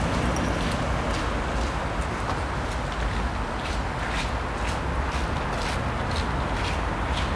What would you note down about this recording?
Surrounded by high derelict building, with crumbling white concrete this square bizarrely has a covered raised area in its midst. Unclear what for. A large drinks lorry finishes its delivery and drives off. A couple embrace, kissing passionately at length, under trees along the edge. The building site workers are stopping for the day, dragging barriers across the entrances and locking them. They pass bu chatting towards their cars.